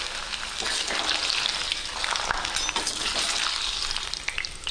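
An appalam (papad) sizzling and crackling as it deep-fries in hot oil, pressed with a slotted spoon and lifted out of the pan.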